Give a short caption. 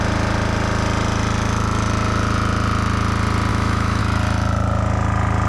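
Single-cylinder air-cooled Yanmar 186F-type diesel generator engine being started on its electric starter with the decompression valve open.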